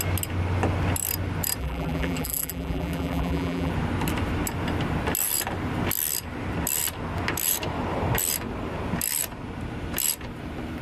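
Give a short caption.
Socket ratchet wrench with an extension clicking in runs of back-and-forth strokes as it tightens the screws that hold a tow mirror to a truck door.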